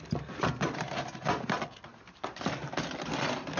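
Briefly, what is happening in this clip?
Irregular clatter of plastic tubs, boxes and gold bangles being handled and set down: a quick, uneven run of knocks and clicks.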